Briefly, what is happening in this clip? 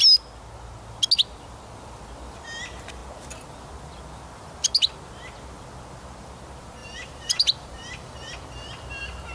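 European goldfinch calling.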